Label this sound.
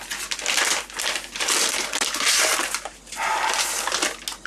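paper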